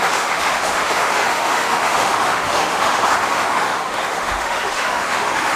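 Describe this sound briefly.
Audience in a hall applauding steadily for a long stretch.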